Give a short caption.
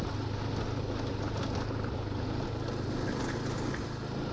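Motorcycle engine running steadily while riding, a constant low hum under a steady rushing noise.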